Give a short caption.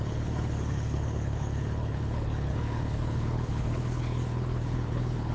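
Suzuki Hayabusa's inline-four engine running steadily at low revs as the bike rolls slowly.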